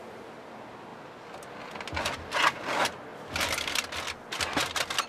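Aluminium foil crinkling and rustling, with wire smoker racks clicking and rattling, as foil-wrapped ribs are handled and slid into an electric smoker. It comes in irregular bursts of crackle starting about one and a half seconds in.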